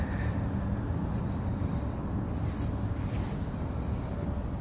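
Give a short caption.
Pontiac Firebird Trans Am's V8 engine idling steadily.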